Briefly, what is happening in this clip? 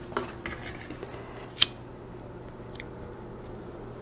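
Sparse light clicks and taps of the plastic embroidery hoop being handled on the machine table, over the faint steady hum of the idling Baby Lock Enterprise multi-needle embroidery machine.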